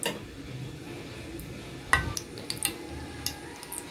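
Melted ghee heating in a small pan, giving faint scattered ticks and pops, with a soft knock about two seconds in.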